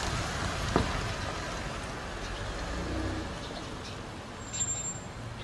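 Car driving along a residential street, a steady hiss of tyre and engine noise, with a brief sharp click about a second in.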